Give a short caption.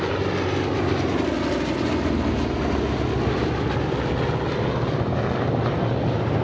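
FG-1D Corsairs' Pratt & Whitney R-2800 radial engines and propellers droning in a fly-by, the engine note sliding up and down in pitch as the planes pass.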